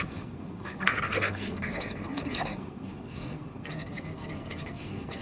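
A pen writing on lined notebook paper: faint scratching strokes in short runs with brief pauses between them.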